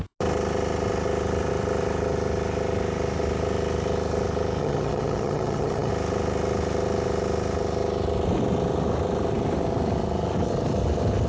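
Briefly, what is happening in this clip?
Boat engines running steadily at cruising speed, a loud even drone.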